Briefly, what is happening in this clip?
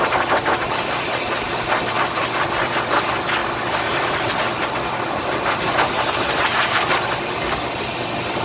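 Pet grooming dryer blowing a steady stream of air over a puppy's damp coat.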